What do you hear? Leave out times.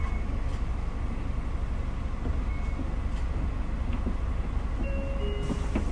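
Mitsubishi Fuso (MBM) KL-MP37JK city bus heard from inside the cabin while under way.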